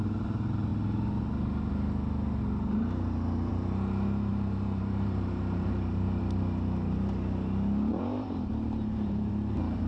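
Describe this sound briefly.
ATV engine running under way, its pitch rising and falling with the throttle several times.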